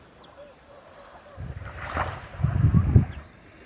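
Wind buffeting the microphone in two low, rumbling gusts about one and a half and three seconds in, the second louder.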